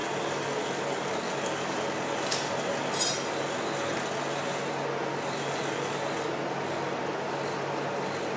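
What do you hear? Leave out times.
Steady hum and whir of a rolled ice cream machine's refrigerated cold plate running. There are three brief light clicks.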